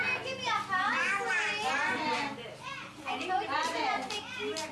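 Young children's high-pitched voices, playing and babbling with shrieks, but with no clear words.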